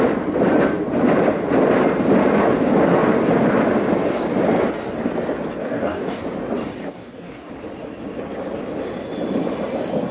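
Cape Cod & Hyannis Railroad passenger coaches rolling past close by, their wheels rumbling and clattering on the rails. The rumble eases off about two-thirds of the way through, while a faint, thin, high wheel squeal rings on.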